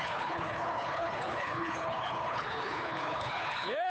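Indoor volleyball rally: a few sharp knocks of the ball being struck and bouncing, over the steady din of many voices and shouts in a large hall.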